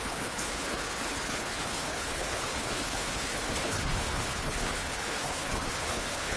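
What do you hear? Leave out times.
Steady heavy rain with fine drop patter, over low rolling thunder that swells a few times.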